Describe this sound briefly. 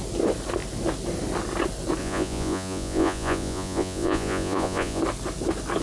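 A person chewing and biting food with the mouth: a quick, irregular run of small crunches and clicks.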